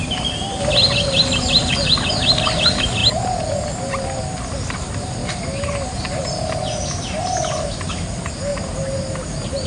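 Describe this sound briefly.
Birds calling: a continuous run of short, low, repeated notes.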